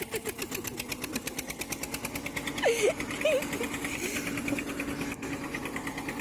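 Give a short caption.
Diesel farm tractor engine running with a fast, even beat as it pulls a trolley heavily loaded with sugarcane over soft ground.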